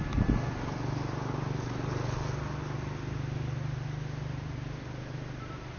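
Road traffic crossing a level crossing: motorcycle and scooter engines running steadily as they pass over the tracks, with a low thump about half a second in.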